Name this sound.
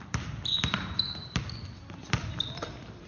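basketball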